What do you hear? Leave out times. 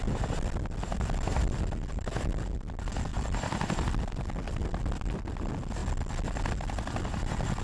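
CH-47 Chinook tandem-rotor helicopter hovering low with a sling load: a loud, steady rotor chop of rapid pulses over a heavy low rumble.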